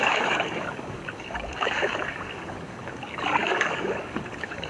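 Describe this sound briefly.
Paddle strokes from a Gumotex Baraka inflatable canoe.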